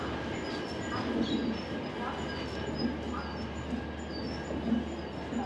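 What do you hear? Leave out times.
Passenger train pulling slowly out of a station: steady running noise of the coach.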